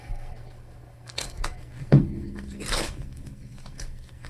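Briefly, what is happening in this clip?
Plastic wrapper of a basketball card pack being torn and crinkled open, faint: a few sharp crackles.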